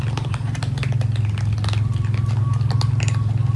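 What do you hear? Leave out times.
Many cats crunching dry kibble together: a dense run of sharp, crackly crunches over a steady low hum.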